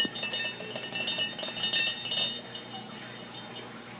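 A magnetic stir bar thrown off its coupling on a Stir-Plate 3000, clattering and clinking irregularly against the bottom of a glass jar of water. The rattling dies away about two and a half seconds in.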